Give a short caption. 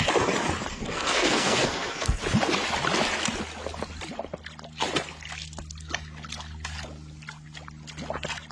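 A hooked fish thrashing and splashing at the water's surface.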